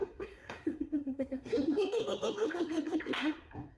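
A woman and a young girl laughing together in long runs of rapid ha-ha pulses.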